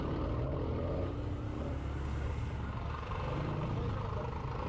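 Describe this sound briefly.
Motorcycle engine running at low riding speed, a steady rumble throughout.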